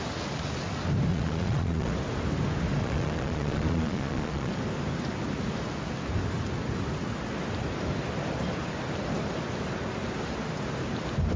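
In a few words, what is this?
rain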